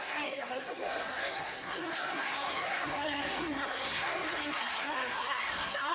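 A crowd of spectators chattering and calling out at once, many voices overlapping with no single clear speaker.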